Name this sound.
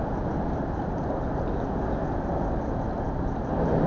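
room ambience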